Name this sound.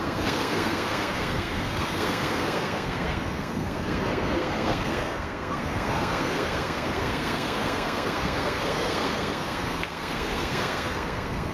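wind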